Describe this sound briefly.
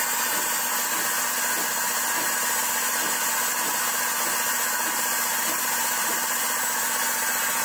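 Miyano Kira KSV-35 vertical machining centre running.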